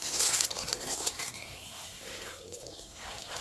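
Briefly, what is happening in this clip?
Microfibre cloth wiping over an alloy wheel: repeated quick rubbing strokes with short pauses between them.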